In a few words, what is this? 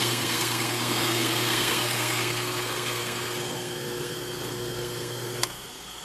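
drill press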